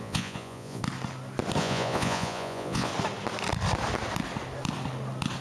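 Aerial fireworks bursting overhead: an irregular run of sharp bangs, several a second, some louder than others, from shells exploding in the sky.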